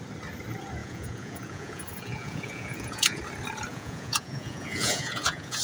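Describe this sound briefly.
Scattered sharp clicks and knocks of a spice shaker and utensils being handled over a bowl of fries, against steady street noise.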